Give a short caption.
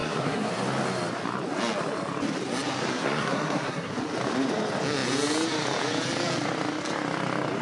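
Several enduro dirt bike engines revving up and down together, their pitch rising and falling with repeated throttle bursts.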